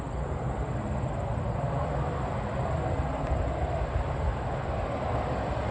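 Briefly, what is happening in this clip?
Cessna 208B Grand Caravan's PT6A turboprop engine running as the aircraft rolls along the runway, a steady drone that grows gradually louder.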